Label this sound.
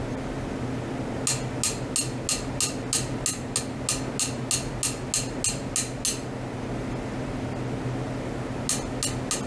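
clicks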